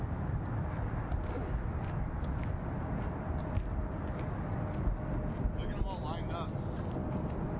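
Loud, steady low rumbling noise throughout, with a faint steady hum from about two and a half seconds in and brief voices around five and a half to six and a half seconds in.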